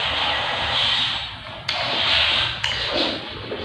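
Close-up chewing and wet mouth sounds of eating chewy watermelon jelly pudding, with two sharp clicks about a second apart near the middle.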